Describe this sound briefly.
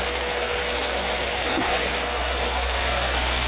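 Homemade rotary snowplow on a G-scale garden railway, its 12-volt battery drill running steadily to spin a vacuum-cleaner impeller through the snow: a constant whine over a steady hiss.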